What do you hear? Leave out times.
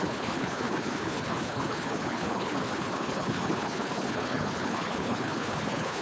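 Steady rush of water pouring over a concrete dam spillway and churning in the strong current below it.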